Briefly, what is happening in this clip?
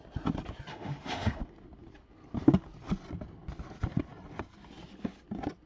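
Cardboard Topps Chrome Update mega box being handled and opened: rustling, scraping and small taps of cardboard.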